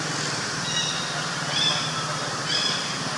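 Steady outdoor background noise with a low hum. Three short, high-pitched chirps come in the middle, each about a third of a second long and spaced under a second apart.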